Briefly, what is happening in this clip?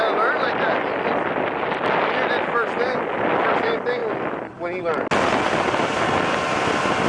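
Outboard motorboat under way, with wind on the microphone and water rushing past over the engine's drone.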